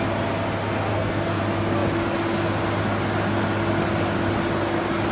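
The drilling rig's Cummins 6CTAA six-cylinder diesel power unit and hydraulic pumps running steadily at constant speed, with a steady low hum.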